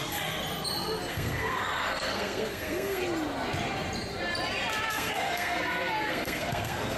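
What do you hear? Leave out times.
A basketball bouncing on a hardwood gym floor during play, with voices calling out across the court, echoing in a large hall.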